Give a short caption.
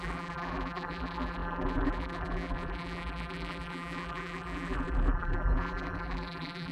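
Airbus A340-300 jet airliner taxiing.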